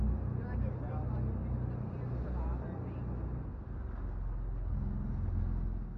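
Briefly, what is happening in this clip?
Wind buffeting the microphone over the steady running of a sportfishing boat's engine at sea, with waves washing against the hull.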